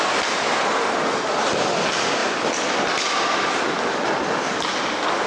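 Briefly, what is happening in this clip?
Ice hockey play on the rink: a steady hiss of skates scraping the ice, with sharp clicks of sticks and puck scattered through it.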